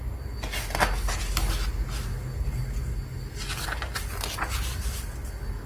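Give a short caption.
Pages of a graphic novel being turned by hand.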